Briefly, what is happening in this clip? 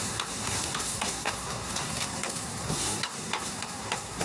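Takoyaki sizzling in a takoyaki pan.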